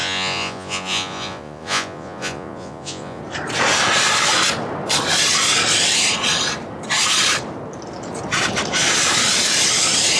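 Plastic squeegee scraping across a vinyl decal's paper-faced sheet as it is pressed onto a Jeep's hood by the dry method. It goes as a series of long strokes of a second or two, with short quick scrapes between.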